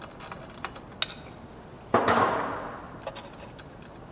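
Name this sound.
ratchet wrench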